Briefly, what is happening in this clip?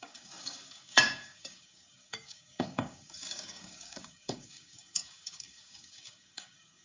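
Metal spoon, steel mesh sieve and glass mixing bowls clinking and knocking as they are handled: about eight separate knocks.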